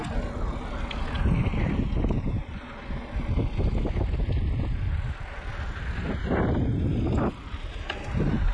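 Wind buffeting the microphone on a moving bicycle, with rumble from the tyres on the road, swelling in gusts.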